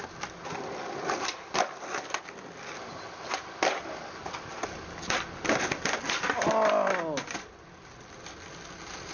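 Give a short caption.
Skateboard flatland tricks on concrete: repeated sharp pops of the tail, clacks of the board landing and wheels rolling.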